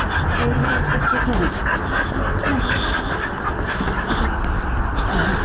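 An excited dog panting and whimpering, over scuffling footsteps and rustling as the dogs are led across the yard.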